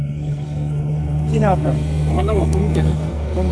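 A motor vehicle's engine running with a steady low hum under a man's speech.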